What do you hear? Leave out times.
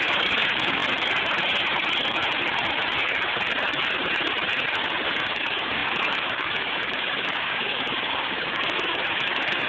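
Eurocopter AS350 helicopter running steadily, a constant even noise without breaks.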